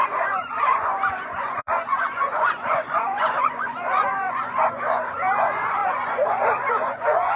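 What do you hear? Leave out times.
A dense chorus of many sled dogs (Alaskan huskies) barking and yipping over one another without pause: the excited din of harnessed teams eager to run at a race start.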